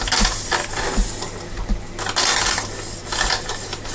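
Hand-turned bearing press, a threaded rod with washers, pressing a cartridge bearing into its seat. It gives about five short metallic scraping strokes as it is turned.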